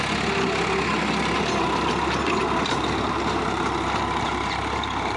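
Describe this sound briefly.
Tractor diesel engine running steadily under load while it drives a rotary tiller through the soil.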